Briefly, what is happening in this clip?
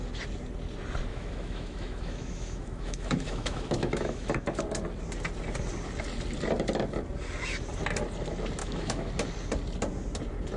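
Steady wind noise on the microphone over a boat's low hum, as a conventional fishing reel is cranked to bring in a fish.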